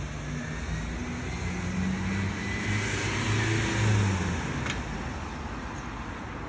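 A motor vehicle passing, its engine hum swelling to loudest about three to four seconds in and then fading into steady traffic rumble.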